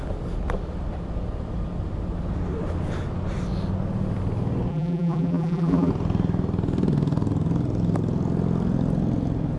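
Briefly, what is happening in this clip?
Steady low rumble of vehicle engines, with traffic passing on the road.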